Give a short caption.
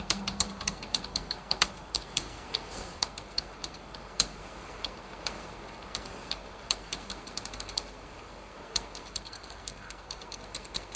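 Keystrokes on a full-size Lenovo desktop keyboard.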